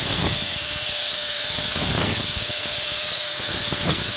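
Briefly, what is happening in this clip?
Angle grinder with a flap disc running steadily: a constant motor whine with a strong high hiss.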